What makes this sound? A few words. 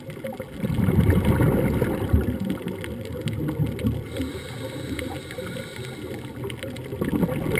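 scuba bubbles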